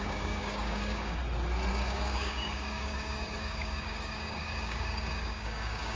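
Electric countertop blender running steadily as it whips lemon juice into a froth. The motor's hum dips briefly in pitch about a second in, then recovers.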